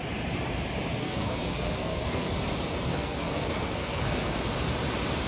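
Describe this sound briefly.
Waterfall plunging through a rock gorge into a pool.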